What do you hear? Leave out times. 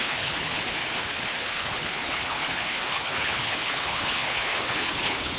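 Sea surf washing onto a sandy beach: a steady, unbroken rushing noise.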